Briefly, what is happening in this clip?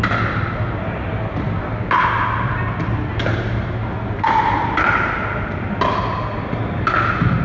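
A pickleball rally: paddles hitting the hard plastic ball, with some bounces, in about eight sharp pocks at an uneven pace, each ringing and echoing in a large sports hall.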